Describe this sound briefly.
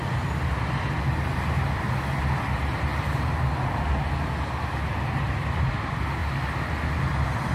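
Steady road traffic noise from a highway, with a heavy low rumble and no single vehicle standing out.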